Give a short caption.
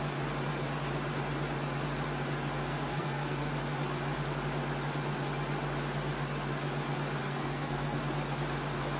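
Steady drone of a helicopter heard from on board: an even rushing noise over a strong, unchanging low hum.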